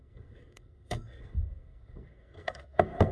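Knocks and clicks of cordless-tool battery packs and tools being picked up and handled: one sharp knock with a thump about a second in, and a cluster of clicks near the end.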